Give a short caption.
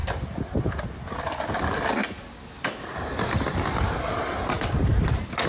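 Skateboard on concrete.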